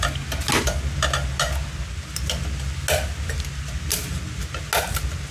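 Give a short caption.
Small screws being driven into the aluminium enclosure of a Hermes-Lite transceiver with a screwdriver: scattered light metallic clicks and ticks.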